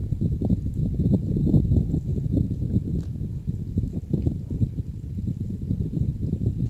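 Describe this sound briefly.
Wind buffeting the phone's microphone: an irregular low rumble that rises and falls throughout.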